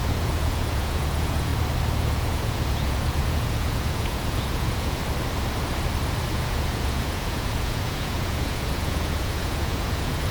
serwest: serwester see - the city, the country & me: lakeside
gentle wind through trees
the city, the country & me: september 5, 2010